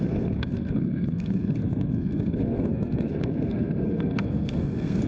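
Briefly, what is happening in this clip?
Steady wind rumble on the microphone of a camera mounted low on a moving folding bike, mixed with road and tyre noise, with scattered light clicks and rattles.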